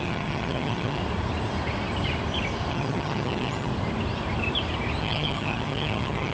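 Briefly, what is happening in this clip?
Many small birds chirping at dawn, short calls overlapping throughout over a steady low background rumble.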